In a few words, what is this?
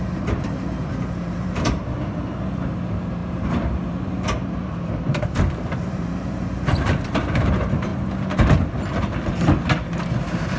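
garbage truck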